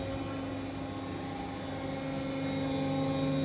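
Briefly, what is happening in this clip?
Thompson surface grinder running, a steady electric-motor hum that swells slightly mid-way.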